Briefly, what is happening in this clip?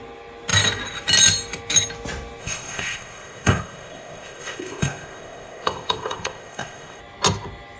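Metal clicks and knocks from a milling machine's spindle stop being handled and adjusted by hand.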